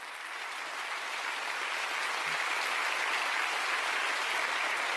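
Audience applauding, a dense steady clapping that slowly grows louder.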